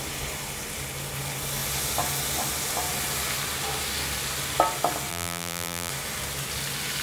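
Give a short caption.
Marinated chicken pieces sizzling as they go into hot oil and onion-tomato masala in a kadai.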